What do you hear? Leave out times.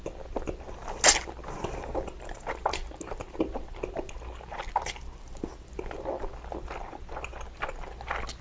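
Close-miked eating of spicy bibim noodles with wide Chinese glass noodles: strands slurped into the mouth and chewed.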